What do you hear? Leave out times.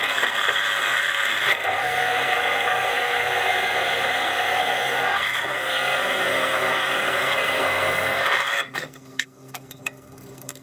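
A pedestal drill running and cutting through a thick steel plate: a steady machine noise with a few held tones.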